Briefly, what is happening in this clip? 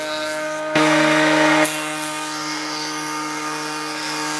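Woodworking planing machines, a jointer and a thickness planer, running with a steady motor hum while their cutterheads shave a wooden board pass after pass. The hum changes pitch several times.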